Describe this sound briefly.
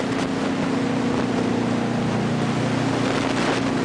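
Half-horsepower sump pumps running with a steady hum and hiss, pumping out seepage water that has leaked through the flood barrier.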